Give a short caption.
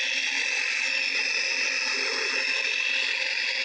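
Flex XFE 7-12 mini random-orbital polisher running steadily at speed. Its foam polishing pad is buffing swirl marks out of a painted 3D-printed helmet.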